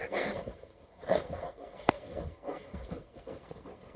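Alaskan Malamute panting and snuffling in play, a few short breathy huffs, with one sharp click about halfway through.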